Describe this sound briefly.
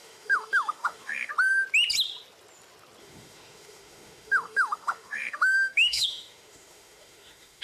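Weaver bird calling.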